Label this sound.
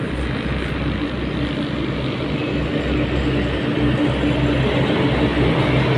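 truck engine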